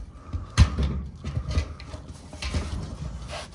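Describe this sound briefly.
A fuel pump and sending unit assembly being handled and fitted by hand on a steel fuel tank.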